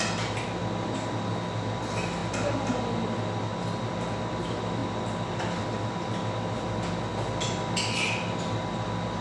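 A few light clinks and clicks of tableware being handled, the clearest just after the start and about seven and a half seconds in, over a steady hum.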